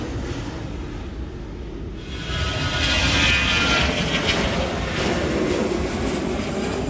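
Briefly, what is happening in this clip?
Jet airliners taking off one after another: a loud, steady rush of engine noise at takeoff thrust with a deep rumble, swelling as each aircraft passes.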